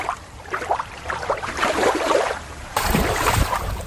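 Water splashing and lapping in a series of short washes. About three seconds in it changes to wind buffeting the microphone with a low rumble over the water.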